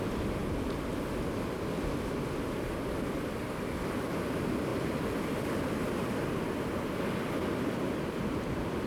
興昌村, Donghe Township - At the seaside
At the seaside, Sound of the waves, Very hot weather
Zoom H2n MS+ XY